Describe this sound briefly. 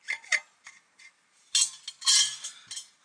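Water poured from a vacuum flask into an enamel mug for coffee.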